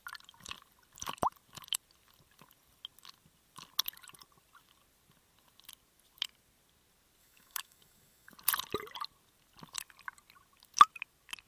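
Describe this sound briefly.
Scattered clicks and short crackling bursts picked up by a camera underwater, irregular and separated by quiet.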